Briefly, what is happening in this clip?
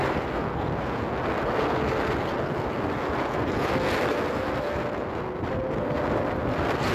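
Wind blowing hard across the microphone: a steady rushing and buffeting noise.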